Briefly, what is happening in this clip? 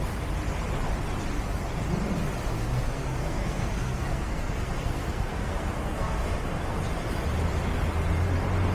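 City street traffic: motor vehicles running and passing.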